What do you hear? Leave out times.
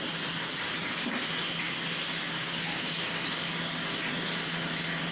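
Make-up airbrush spraying: a steady hiss of air, with a low motor hum underneath.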